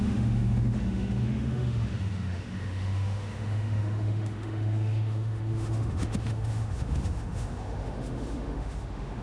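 A motor vehicle's engine running close by, a loud low steady hum that eases off about six and a half seconds in. A few sharp clicks come near the middle.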